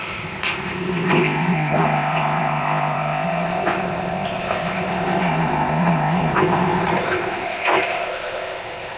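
A steady machine hum that comes in about half a second in and dies away near the end, with a few sharp clicks or knocks, the loudest near the end.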